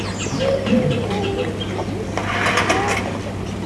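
Outdoor ambience of small birds chirping over a steady low hum, with a short burst of noise about two and a half seconds in.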